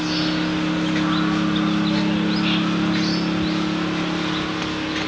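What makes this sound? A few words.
hum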